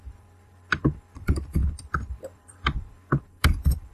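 Laptop keyboard being typed on: about a dozen quick, irregular keystrokes, some with a dull thud, over a faint steady hum.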